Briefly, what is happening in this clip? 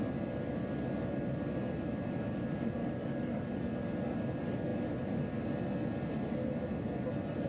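Steady cabin noise inside an Airbus A321 climbing after takeoff: the continuous rush of airflow and its CFM56 jet engines, with a few faint steady high whining tones.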